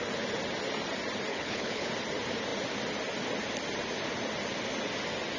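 Steady rush of river water spilling in small white-water cascades between boulders.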